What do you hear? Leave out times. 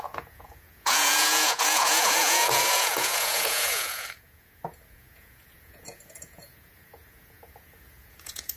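Cordless drill/driver with a screwdriver bit turning the screws of a battery pack's metal hold-down brackets. It runs in three spells.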